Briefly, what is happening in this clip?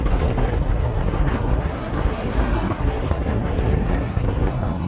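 Loud, steady wind noise buffeting the microphone of a camera moving fast downhill, over the rolling rumble of wheels on asphalt.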